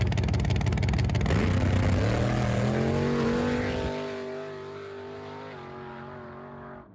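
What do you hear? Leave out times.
Street race car engine running hard at high revs.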